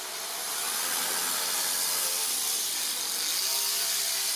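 Toyan FS-S100 single-cylinder four-stroke nitro engine running in a radio-controlled car, its pitch dipping and rising again as the throttle is worked.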